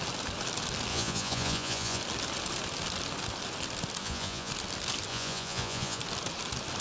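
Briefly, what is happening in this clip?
317 paper bags crinkling and rustling together, each shaken by its own small DC motor, in a dense, even crackle.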